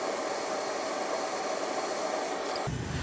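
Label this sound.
hot air station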